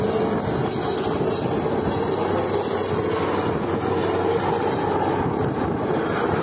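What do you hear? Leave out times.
Breaking surf: the steady, loud roar of waves crashing onto and washing over the rocks, with a thin constant high-pitched whine running over it.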